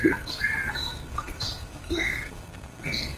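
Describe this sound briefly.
Small birds chirping and calling repeatedly, in quick trills and short chirps, over a low steady rumble.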